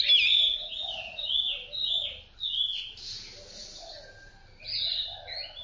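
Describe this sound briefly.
A caged Chinese hwamei singing a long, varied run of loud whistled phrases.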